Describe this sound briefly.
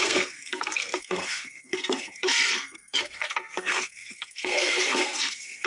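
A slotted metal spoon stirring and scraping thick mutton masala in a metal pot, with rasping scrapes and clinks of metal on metal, as chilli powder, coriander powder and salt are mixed in.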